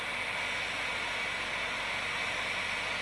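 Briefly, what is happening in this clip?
Handheld electric heat gun running steadily, blowing hot air onto a polyethylene kayak hull to soften the plastic for welding: an even rush of air with a thin high whine from its fan.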